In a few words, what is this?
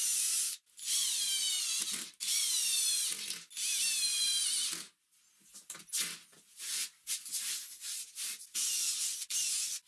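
cordless drill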